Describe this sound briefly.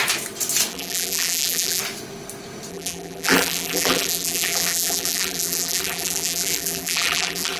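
Hand-handling noises at a workbench: small hardware and parts rustling and clicking.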